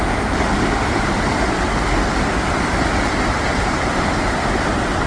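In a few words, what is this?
stream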